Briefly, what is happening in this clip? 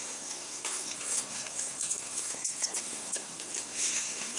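Chopsticks clicking and scraping against plates and bowls while eating.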